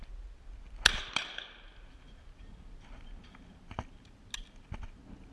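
Rizzini BR-550 20-gauge side-by-side shotgun firing both barrels, two shots about a third of a second apart with a ringing tail. A few sharp clicks follow a few seconds later.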